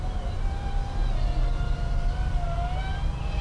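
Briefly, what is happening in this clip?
Outdoor background noise.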